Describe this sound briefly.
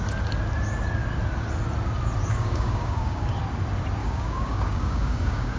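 A siren wailing.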